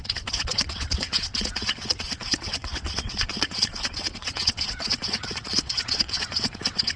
Soundscapes > Nature
Charlie the sheep morning ambience 03/17/2023
Charlie the sheep morning ambienceCharlie the sheep morning ambience
field-recordings, countryside, country, sheep, farmland, homested, farm, morning-ambience